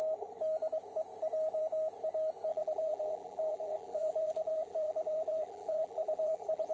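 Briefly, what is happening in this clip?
Morse code on the 10-metre band from a Yaesu transceiver: one steady mid-pitched tone keyed on and off over narrow-filtered receiver hiss.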